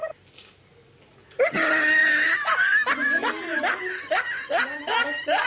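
Laughter in a quick run of bursts from about one and a half seconds in, after a short held high tone at the very start.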